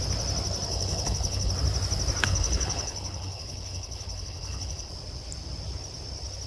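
Crickets trilling steadily, a continuous high pulsing chirr, over a low rumble.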